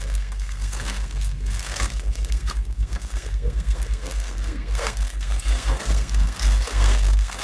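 Plastic packaging being handled and opened, crinkling and tearing in irregular rustles, over a steady low rumble.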